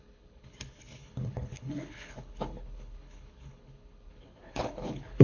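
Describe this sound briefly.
Hands pressing and smoothing a paper pattern onto a crocodile hide: soft rustling and rubbing.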